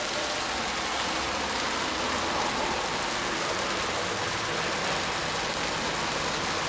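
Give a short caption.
Diced beef with peppers and onions sizzling steadily on a hot flat-top griddle.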